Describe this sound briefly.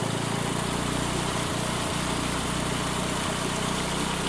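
A Bajaj motorcycle's single-cylinder engine runs at low speed as the bike rides through floodwater, over a steady rush of water and wind.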